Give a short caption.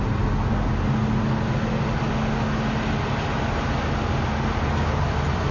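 Bizon Rekord combine harvester's diesel engine running steadily.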